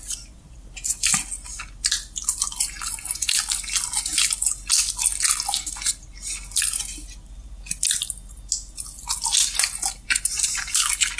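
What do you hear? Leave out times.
Close-miked chewing of crispy fried chicken, a continual run of quick, sharp crunches.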